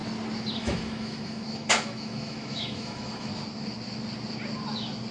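Outdoor ambience with a steady high insect buzz and a low steady hum. Short falling bird chirps come every second or so, and one sharp click sounds about one and a half seconds in.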